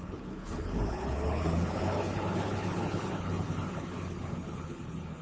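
Wheel loader's diesel engine running, revving up with a rising pitch about half a second in, then holding a steady drone as the machine drives and turns.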